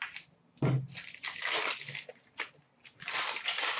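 A hockey card pack's wrapper being torn open and crinkled in two stretches of a second or so each, after a light knock about a second in.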